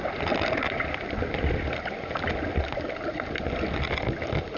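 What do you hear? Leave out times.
Underwater reef ambience picked up through a GoPro's waterproof housing.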